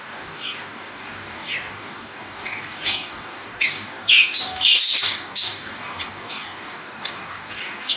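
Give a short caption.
Caged small parrots, Fischer's lovebirds and budgerigars, chirping in short high-pitched calls.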